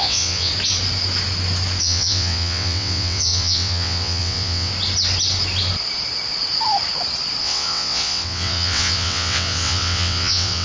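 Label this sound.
birds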